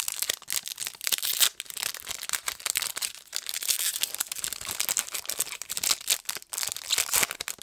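Foil wrapper of a 2020 Topps Chrome baseball card pack crinkling and tearing as it is pulled open by hand: a continuous dense crackle of sharp crinkles.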